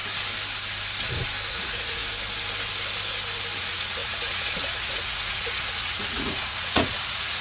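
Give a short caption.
Chicken skin and sliced green peppers sizzling steadily as they stir-fry in a frying pan, with a few sharp knocks from the stirring against the pan.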